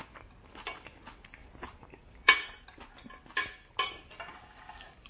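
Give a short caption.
Fork and knife clinking and scraping on a plate, a few sharp clinks standing out, with close chewing of a salad in between.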